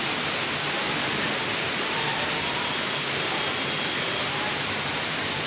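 Steady rush of floodwater pouring through a yard of stacked tyres, an unbroken hiss-like roar that does not let up.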